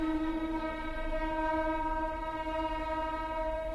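String quartet holding a single soft, long-sustained bowed note, steady in pitch and level.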